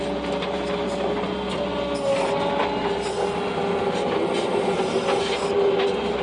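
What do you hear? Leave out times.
Tractor engine running steadily, heard from inside the cab: a constant drone with a strong whine, and light rattles and clicks throughout.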